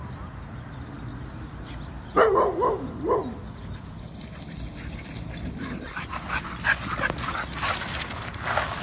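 Dogs at play, giving a quick cluster of three or four short yelping barks about two seconds in, followed by a run of quick scuffling clicks.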